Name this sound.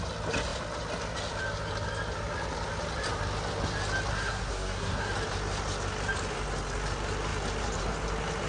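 bulldozer engine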